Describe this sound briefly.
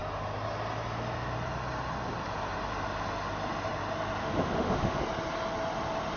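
Mercedes-Benz eActros electric truck driving along: steady tyre and road rumble with a faint even whine, growing slowly louder.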